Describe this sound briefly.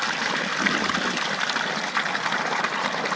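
Small mountain waterfall trickling down a rock face into a shallow stream, a steady splashing rush of water heard close up at the water's edge.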